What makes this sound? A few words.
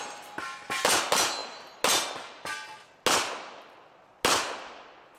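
gunshot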